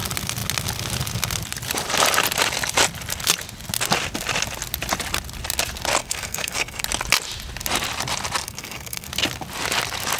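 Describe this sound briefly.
Small fire of birch bark and kindling crackling as it catches.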